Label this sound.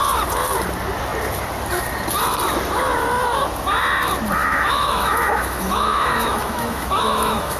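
animal call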